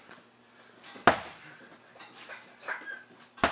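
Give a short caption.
Boxing gloves hitting hanging heavy punching bags in quick, irregular flurries, with the chains the bags hang from clinking.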